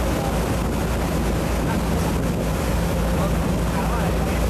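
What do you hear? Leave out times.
Boat engine running steadily with a low drone, under a rushing noise of wind and water as the boat moves along.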